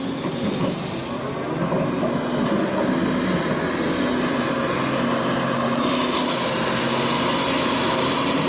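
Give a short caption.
Hyundai crawler excavator's Cummins diesel engine running steadily under load with its hydraulics working as it digs and swings.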